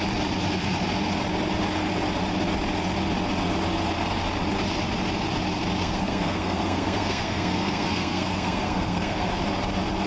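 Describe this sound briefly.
Plasser Unimat 08-275-3S track-tamping machine working over the ballast: its diesel engine and hydraulics run with a steady, loud drone while the tamping units level the track and pack the ballast.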